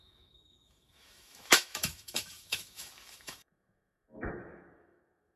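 Dry leaves crunching underfoot with several sharp snaps, then one dull thud about four seconds in as a hatchet bites into the top of a firewood log standing on a chopping block, starting a split.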